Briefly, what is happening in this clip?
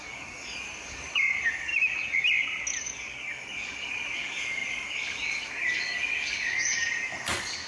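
Small birds chirping and twittering without a break, a busy chorus of quick high chirps.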